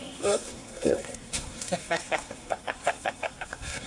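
A man laughing in a quick run of short, evenly spaced bursts, after a couple of brief exclamations.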